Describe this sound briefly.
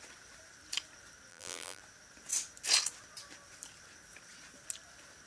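Wet smacking and chewing of someone eating rice and fish curry by hand, in several short loud bursts.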